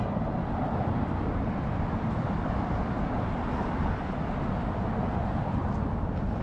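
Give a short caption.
Steady street traffic noise.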